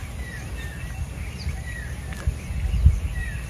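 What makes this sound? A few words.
bird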